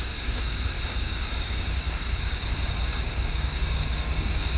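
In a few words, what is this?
wind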